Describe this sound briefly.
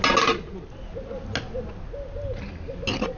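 A metal ladle clattering and knocking against aluminium cooking pots as rice is served.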